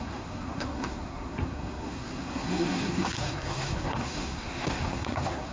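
Scattered sharp clicks and knocks from people shifting and handling things inside a small hide, over a steady low background rumble.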